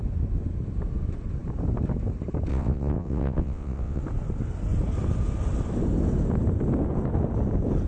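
Wind buffeting the microphone of a motorcycle rolling along a paved road, with a steady low rumble of wind and tyre noise and no clear engine note; the bike is coasting without its engine started. The rush grows a little louder about halfway through.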